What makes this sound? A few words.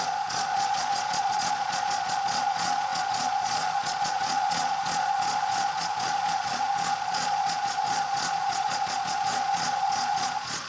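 electric motor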